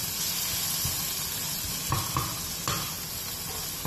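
Chopped onions, tomato and green chillies sizzling steadily in hot oil in a frying pan while a spatula stirs them, scraping and knocking against the pan a few times, the sharpest knocks about two to three seconds in.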